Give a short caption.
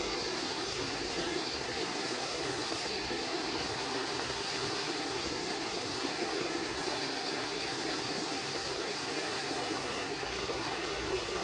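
Airbus A320 jet engines as the airliner touches down and rolls out along the runway: a steady jet whine with a thin high tone.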